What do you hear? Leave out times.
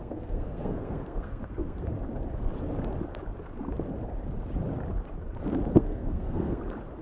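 Rushing and splashing white water close to the microphone, low and muffled.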